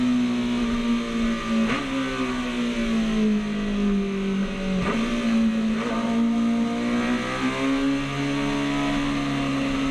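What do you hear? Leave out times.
Classic racing motorcycle's engine heard from the rider's seat, running hard at high revs. The pitch rises and falls, with a few quick drops like gear changes.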